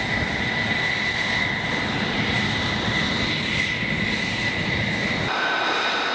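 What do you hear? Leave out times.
F-35B's Pratt & Whitney F135 jet engine running hot on the ground: a steady jet whine with several high held tones.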